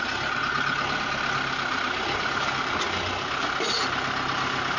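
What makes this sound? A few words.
tractor engine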